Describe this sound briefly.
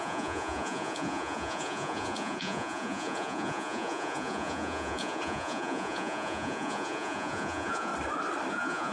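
Steady heavy rain falling, an even constant hiss with no thunder.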